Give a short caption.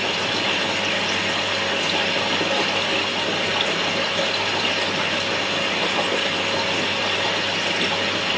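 Aquarium filter running: a steady rush of moving water with a low hum beneath it.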